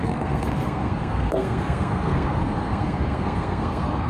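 Steady running noise of an Otis 2000 travelator at its landing, with a single sharp click about one and a half seconds in.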